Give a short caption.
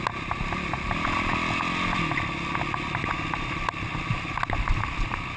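Yamaha YZ450F's single-cylinder four-stroke engine running as the dirt bike is ridden along a rutted dirt road. Frequent sharp knocks and rattles come through over the bumps.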